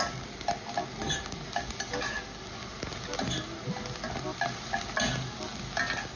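Tiny dried anchovies (myeolchi) being stirred and tossed in a stainless steel skillet with a metal spoon and chopsticks over low heat, a soft steady sizzle under irregular scrapes and clicks of the utensils on the pan.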